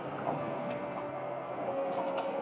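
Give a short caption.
König Rex Automat dough divider and rounder running, dividing dough and rounding it into balls onto its conveyor.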